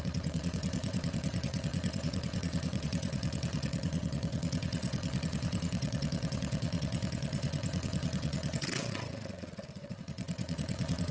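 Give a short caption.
2014 Honda CBR500R's parallel-twin engine with a straight-pipe exhaust, starting up and settling into a loud, steady idle.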